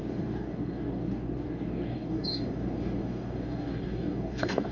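East Doll folding washing machine's small DC motor running steadily, agitating a load of clothes in soapy water just after being switched on. A short high beep comes about two seconds in, and a couple of clicks near the end.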